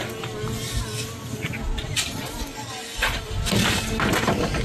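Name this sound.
water splashing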